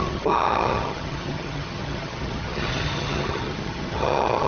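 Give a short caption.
A man breathing hard through the burn of a superhot chilli pepper.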